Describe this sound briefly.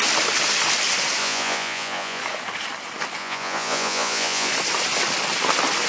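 Vehicle tyres ploughing through shallow water on a flooded dirt road: a steady rush of splashing and sloshing with scattered small patters.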